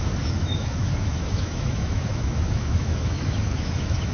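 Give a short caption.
Steady low rumble of outdoor background noise, with a handful of light clicks and knocks from hand tools on bamboo being marked out.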